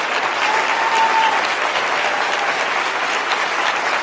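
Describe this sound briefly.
Large audience applauding.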